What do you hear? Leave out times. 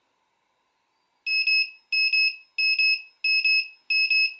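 Walkera Furious 320 quadcopter's loss-of-signal alarm beeping loudly.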